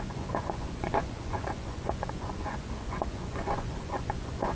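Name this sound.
knife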